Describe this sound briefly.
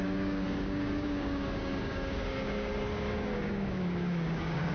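Snowmobile engine running at speed, with a steady rumble under it.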